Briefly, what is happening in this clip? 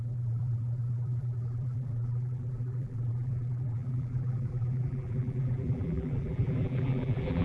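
C-130J Super Hercules turboprop engines and propellers at takeoff power: a steady low propeller drone under a roar that grows louder as the aircraft rolls toward the listener.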